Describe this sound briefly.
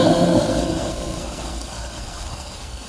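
The echo of a man's chanted Quran recitation fades away after a phrase ends, leaving a faint steady hiss for the rest of the pause.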